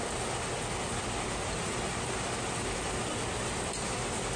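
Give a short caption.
Steady room noise of a restaurant dining room.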